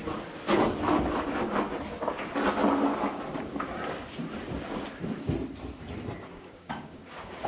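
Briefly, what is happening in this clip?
Footsteps scuffing and splashing over wet rock and shallow water inside a cave, with irregular knocks and scrapes. Brief indistinct voices come and go.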